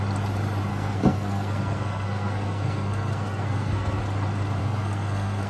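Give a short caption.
Beko WMB81341LS washing machine's pump running with a steady low hum as water pours and swirls through it.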